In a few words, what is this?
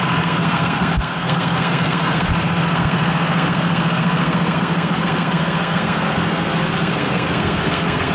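tractor engine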